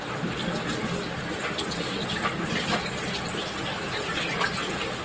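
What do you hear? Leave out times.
Water sounds: a steady wash of liquid with many small crackles and ticks scattered through it.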